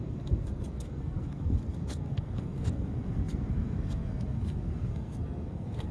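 Wind buffeting the microphone, a steady low rumble, with small sharp clicks scattered through it.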